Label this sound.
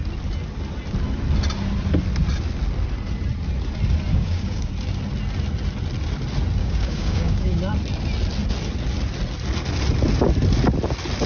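car wind noise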